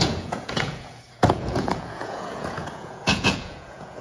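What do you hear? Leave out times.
Skateboarding on concrete: wheels rolling with a steady rumble, broken by many sharp pops, slaps and clacks of the board hitting the floor and obstacles.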